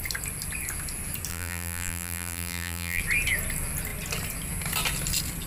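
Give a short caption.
Water faintly dripping and trickling out of a steel bowl of soaked rice as it is drained past a tilted aluminium lid, with a few light ticks.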